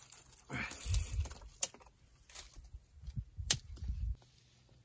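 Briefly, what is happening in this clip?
Dry twigs rustling and snapping as a small wood fire is laid, with a few sharp clicks from a disposable lighter being struck.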